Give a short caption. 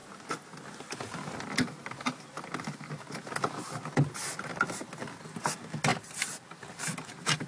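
Hands working on BMW E46 plastic dashboard trim: scattered clicks, knocks and rattles of trim pieces and their clips being pried loose and handled, with a few sharper knocks.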